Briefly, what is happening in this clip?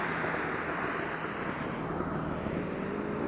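Steady rushing noise with a low engine hum underneath.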